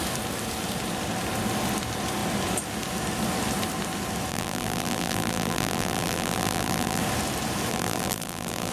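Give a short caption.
Food frying in hot oil in a pan: a steady sizzle with scattered small pops, over a steady mechanical hum.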